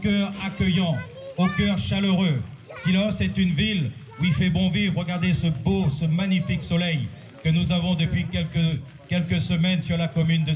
Rue du Pere Boiteau, Réunion - 20200705 1441-1510 remise de l-ercharpe du maire de CILAOS
20200705_1441-1510_remise_de_l-ercharpe_du_maire_de_CILAOS